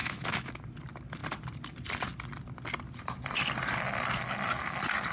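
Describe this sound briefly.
Plastic toy train engine and coaches being handled by hand over a wooden track: scattered clicks and knocks of plastic.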